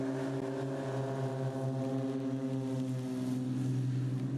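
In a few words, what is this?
propeller aircraft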